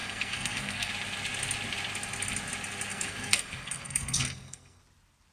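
Sealey SM27 metal lathe running with its auto-feed engaged: a steady mechanical whirr with a fine rattle from the belt and gear drive. A sharp click comes about three seconds in and a few clacks follow, then the machine is switched off and runs down to silence about four and a half seconds in.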